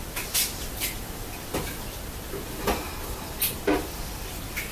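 A few light, irregularly spaced clicks and knocks over a quiet kitchen background, the loudest near four seconds in: small handling noises as someone moves about the kitchen.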